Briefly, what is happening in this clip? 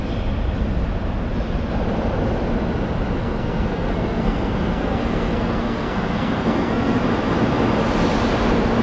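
New York City subway G train running into an underground station: a steady, loud rumble of wheels on the rails and running gear.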